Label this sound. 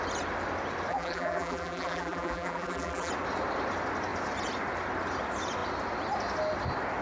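cuckoo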